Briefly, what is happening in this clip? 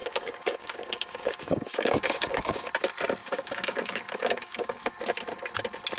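Rubber door gasket of a front-load washer being pressed by hand over the lip of the cabinet opening: a faint, irregular run of small clicks, taps and rubbing as it is worked around into place.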